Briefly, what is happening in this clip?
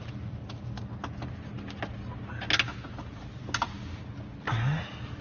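Scattered clicks and rustles of plastic clips and fasteners as a side curtain airbag is pressed and clipped into a car's roof rail.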